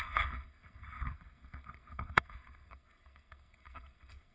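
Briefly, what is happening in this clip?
Mountain bike ridden fast down a dirt singletrack, heard from a camera mounted on the bike.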